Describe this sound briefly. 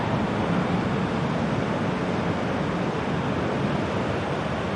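Jet airliner engines on final approach.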